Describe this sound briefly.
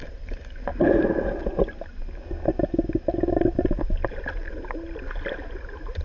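Muffled underwater sound picked up by a GoPro in its waterproof housing: a steady low rumble of moving water with irregular gurgling bubbles and a few sharp clicks.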